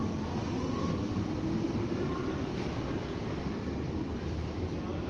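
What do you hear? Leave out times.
Berlin U-Bahn train pulling out of an underground station.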